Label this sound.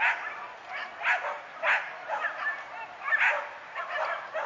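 dog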